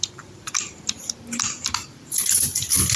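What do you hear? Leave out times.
Light, scattered clicks and taps from a stainless pull-down spring faucet's sprayer head being handled over a stainless steel sink.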